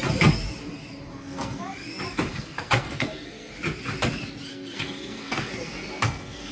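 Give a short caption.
Radio-controlled model stock cars racing: small motors whining up and down, with many short knocks as the cars bump one another and the fence barrier, over background voices.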